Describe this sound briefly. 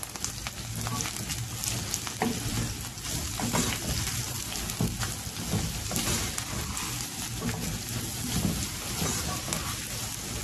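Chicken strips, sliced capsicum and green chillies sizzling in oil in a nonstick wok while being stir-fried on low heat.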